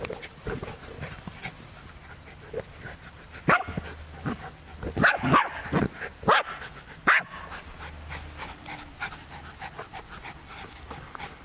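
West Highland White Terriers barking in play while tussling over a ball: a burst of several short, sharp barks around the middle, with softer sounds of play on either side.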